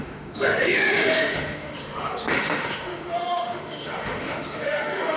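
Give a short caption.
Indoor basketball game: a ball bouncing on the gym floor.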